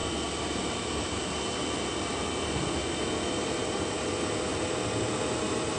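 Lab DC machine (rated 220 V, 1600 rpm) with a load attached, running steadily on a buck converter's output: a constant whirring hum with a few faint steady high tones over it.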